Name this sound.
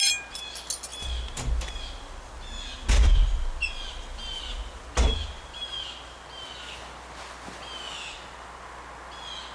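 birds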